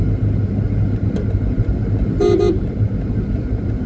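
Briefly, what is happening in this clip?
A car driving along a street, with a steady engine and road rumble.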